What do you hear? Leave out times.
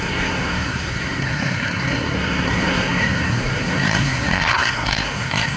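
ATV engine running steadily on the trail.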